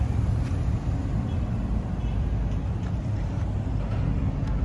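Steady low rumble of distant city traffic, with a few faint light ticks.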